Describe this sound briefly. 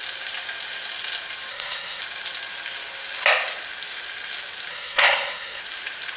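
A knife chopping on a wooden cutting board in a few sharp knocks.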